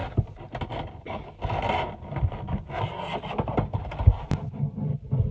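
Stiff clear plastic packaging insert of a Funko Pop box crinkling, scraping and rubbing as it is worked loose by hand. There are scattered light knocks and a few sharp clicks, one about four seconds in.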